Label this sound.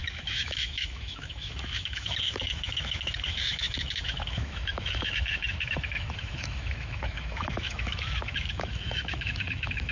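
frogs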